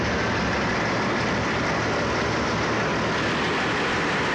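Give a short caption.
Diesel engines of skid-steer loaders and semi trucks running loudly and steadily.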